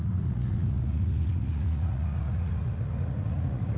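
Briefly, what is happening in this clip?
A motor vehicle engine running steadily.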